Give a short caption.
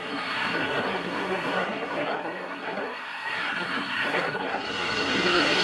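Jet engines of a taxiing Boeing 767 running at low taxi power, a steady rushing sound.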